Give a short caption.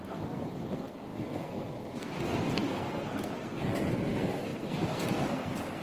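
Small sea waves breaking and washing up over a sandy shore in repeated surges, with wind buffeting the microphone.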